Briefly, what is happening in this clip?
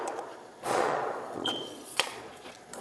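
A pine board handled on a wooden saw table.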